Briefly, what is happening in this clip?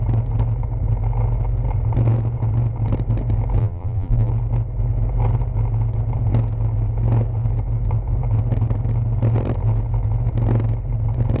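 Steady low rumble of wind and road vibration picked up by a handlebar-mounted action camera on a moving bicycle, with frequent rattling clicks from the tyres rolling over brick pavers.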